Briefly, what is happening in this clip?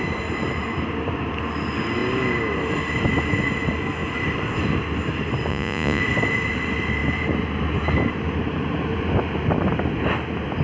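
Passenger train running at speed, heard from an open coach doorway: a steady rumble and rush of wind with the wheels clattering over the rails.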